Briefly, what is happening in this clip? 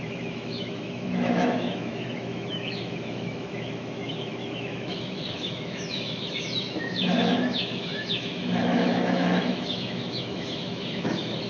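Steady hum of refrigerated container units with birds chirping over it.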